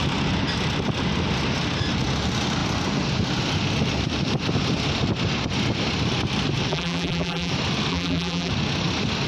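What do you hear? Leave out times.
Steady running noise of a passenger train heard from inside the carriage: a low rumble of wheels on the rails with a rush of air, and a few faint clicks.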